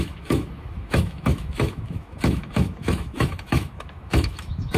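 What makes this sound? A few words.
plastic bottle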